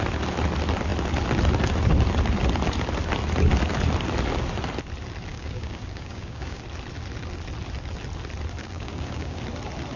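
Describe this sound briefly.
Rain falling on wet pavement and puddles, a steady hiss of splashing drops.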